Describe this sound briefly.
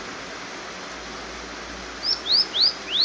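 Male blue-and-white flycatcher singing.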